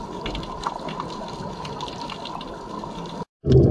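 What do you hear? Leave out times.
Underwater sound as heard by a diver's camera: a steady low rumble.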